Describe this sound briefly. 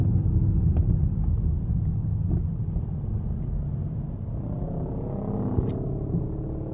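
Road noise inside a moving car: a steady low rumble from engine and tyres.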